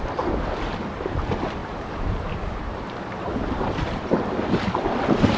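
River current rushing over a riffle, with wind buffeting the microphone and a few short crackles near the end.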